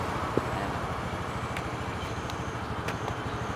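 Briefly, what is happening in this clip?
Motor scooter engine idling steadily, with road traffic passing.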